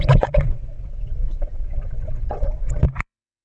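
Swimmers churning the lake water, heard underwater through a GoPro Hero 3's waterproof housing: muffled sloshing and bubbling with many sharp clicks and knocks, the loudest knock near the end. It cuts off suddenly about three seconds in.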